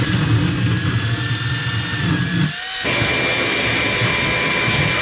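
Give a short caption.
Cordless drill running a small bit around the edge of a freshly hole-sawn hole in the steel truck bed, deburring the thin lip the cut left on the bottom.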